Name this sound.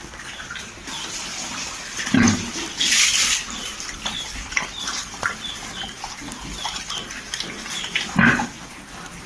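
pig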